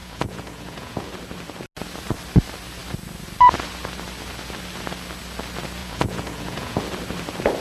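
Crackle and clicks of an old optical film soundtrack running over the leader, with a low steady hum. There is a sharp thump about two and a half seconds in, then a single short high beep about three and a half seconds in, like a leader sync pop.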